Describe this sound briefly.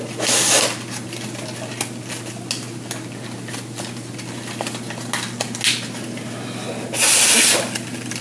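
Paper rustling and crinkling in the hands.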